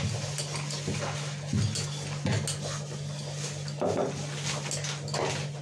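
Wooden rolling pin working paratha dough on a rolling surface, with about four sharp knocks and clinks of the pin and a steel plate as the rolled paratha is lifted onto the plate. A steady low hum runs underneath.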